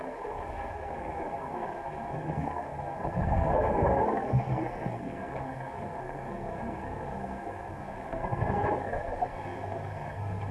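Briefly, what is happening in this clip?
Scuba exhalation bubbles heard underwater.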